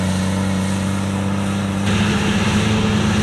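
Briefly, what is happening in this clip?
A Claas Lexion 600 TT combine harvester runs under load cutting oilseed rape, a dense, steady machine noise.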